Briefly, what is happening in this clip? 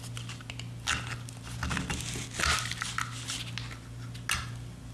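A metal pick tool scraping and clicking against a rusty retainer ring in the piston bore of an FD RX-7 cast-iron rear brake caliper as the ring is pried out, in irregular sharp ticks and scrapes over a steady low hum.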